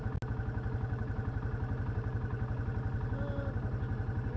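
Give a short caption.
Motorcycle engine running close to the microphone with an even, pulsing beat.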